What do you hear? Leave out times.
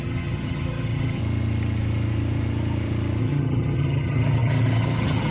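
A miniature-railway replica diesel locomotive's engine running with a steady drone as it hauls passenger carriages past.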